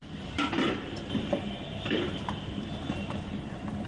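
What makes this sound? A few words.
spoon and pot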